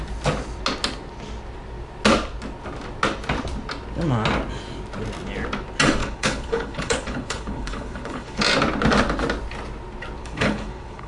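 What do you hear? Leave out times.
The translucent plastic rear housing of an iMac G3 is slid and pressed onto the computer. It makes irregular clicks, knocks and scrapes of plastic on plastic as it is worked down to line up with its locating pins.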